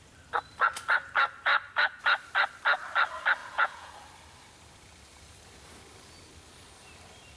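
Turkey call yelping: a steady string of about a dozen evenly spaced hen yelps over about three seconds, made to call in a gobbler.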